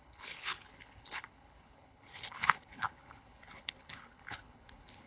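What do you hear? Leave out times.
Dry twigs and undergrowth crunching and crackling in scattered, irregular snaps.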